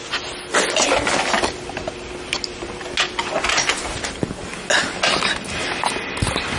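Handling noise from a phone and its charger being picked up and fumbled with: scattered light clicks, taps and rustling, with a sharper knock about six seconds in, over a faint steady hum.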